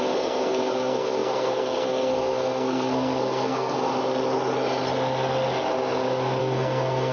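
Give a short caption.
Electric trailer winch motor running steadily as the cable is paid out along the trailer deck, its hum drifting slowly in pitch.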